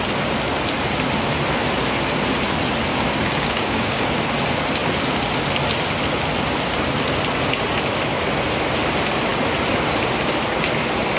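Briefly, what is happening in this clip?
Heavy rain falling steadily on a wet concrete yard and its puddles, a dense, even hiss of drops.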